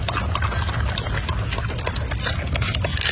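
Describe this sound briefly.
Golden snub-nosed monkey eating mandarin orange segments close to the microphone: a dense run of irregular small clicks and smacks, over a steady low rumble.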